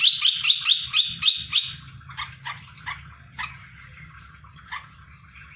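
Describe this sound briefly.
Caged merbah belukar (a bulbul) singing in bursts of rapid repeated notes.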